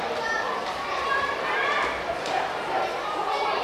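Many voices talking and calling at once, children's voices among them, as a steady babble of chatter with no single clear speaker.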